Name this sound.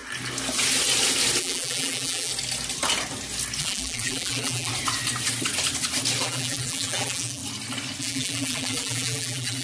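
water tap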